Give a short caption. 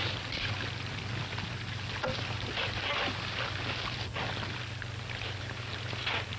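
Low steady hum of an old film soundtrack.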